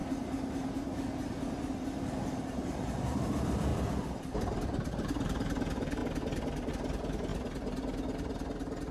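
VW T2 Bay camper van's air-cooled flat-four engine running steadily, with an abrupt change in its sound about halfway through.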